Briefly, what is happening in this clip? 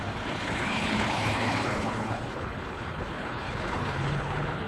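Steady rushing of a small waterfall cascading over rocks into a pool.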